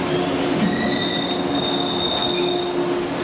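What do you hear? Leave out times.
JNR 185 series electric express train rolling past along the platform as it pulls out of the station.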